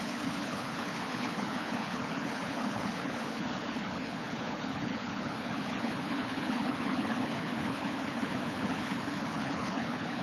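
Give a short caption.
Ocean surf breaking and washing up on the beach, heard as a steady rushing hiss.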